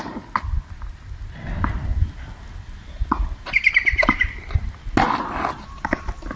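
Tennis ball hit back and forth on an outdoor hard court: sharp pocks from racquet strikes and bounces at irregular intervals, the loudest about five seconds in.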